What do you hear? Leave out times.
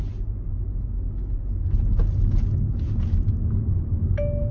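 Inside the cabin of a Kia Seltos driving at city speed: a steady low engine and road rumble.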